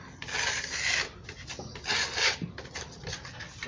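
Metal putty knife scraping over a concrete wall in several repeated strokes, spreading filler into the cracks.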